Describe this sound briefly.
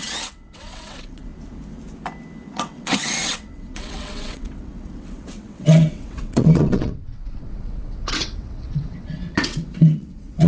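Yellow cordless drill spinning a socket in short bursts, backing out engine pulley bolts, with knocks and clinks of the tool and parts being handled.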